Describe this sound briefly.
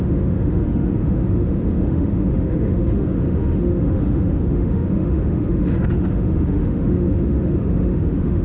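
Steady cabin noise of an easyJet Airbus A320-family jet in descent, heard at a window seat over the wing: the constant low drone of the wing-mounted turbofan engines mixed with airflow over the fuselage.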